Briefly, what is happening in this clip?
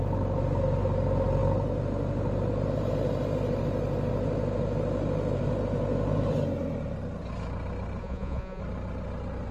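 JCB 3DX backhoe loader's diesel engine running at raised revs under working load, with a few knocks and clatter from the machine.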